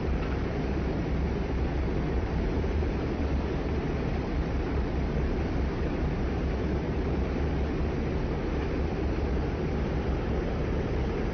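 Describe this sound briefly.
Steady, loud low rumble with a hiss over it, unchanging throughout.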